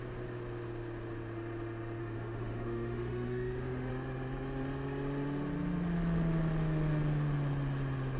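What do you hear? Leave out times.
Suzuki GSX-S 1000 GT's inline-four engine through a Yoshimura R77S slip-on exhaust, riding under load.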